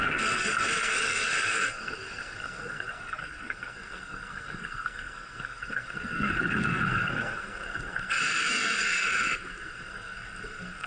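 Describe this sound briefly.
A scuba regulator breathing underwater, heard through a camera housing.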